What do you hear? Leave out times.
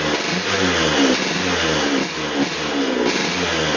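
1977 Suzuki RM125's single-cylinder two-stroke engine running at a low idle.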